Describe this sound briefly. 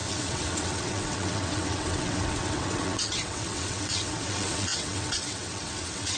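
Bell pepper and onion strips sizzling in a hot steel wok, with a metal spatula scraping and clinking against the wok at irregular moments as they are stirred.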